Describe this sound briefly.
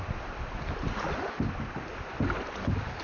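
Fast creek water rushing and splashing past a kayak's hull through riffles, with wind on the microphone and frequent irregular low thumps against the hull.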